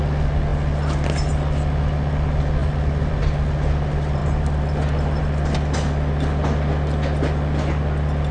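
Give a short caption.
Propane-fuelled Yale forklift engine running with a steady low drone.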